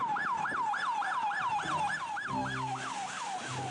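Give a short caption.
Police siren in a fast yelp.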